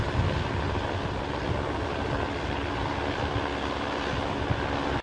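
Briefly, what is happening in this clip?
Wind buffeting the microphone over surf noise.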